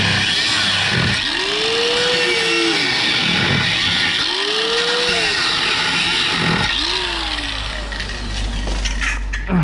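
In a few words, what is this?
angle grinder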